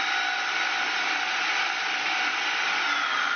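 Kenwood food processor running at full speed, blitzing rolled oats down to a powder: a steady, loud motor whine over the hiss of the oats being chopped. At the very end it is switched off and the whine starts to fall as the blade slows.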